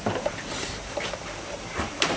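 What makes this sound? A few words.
knocks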